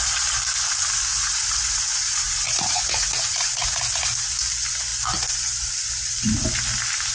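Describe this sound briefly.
Beaten eggs and cream sizzling steadily in a hot buttered skillet of browning garlic, onion and jalapeño, with scattered short taps and scrapes of a utensil against the bowl and pan.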